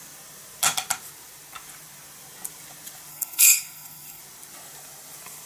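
Metal pull-tab lid of a fish tin clicking and crackling as it is peeled back and rolled up: a few quick sharp clicks a little over half a second in, and a louder crackle about three and a half seconds in.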